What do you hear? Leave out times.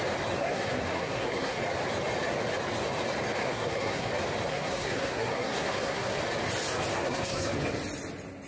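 Amrit Bharat Express coaches passing close by at speed: a steady loud rumble and rattle of wheels on the track, with a faint thin squeal at times.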